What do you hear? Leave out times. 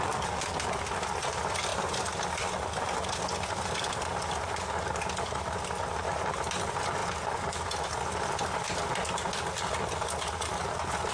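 Fire in a fireplace crackling, with frequent sharp pops and snaps over a steady hiss.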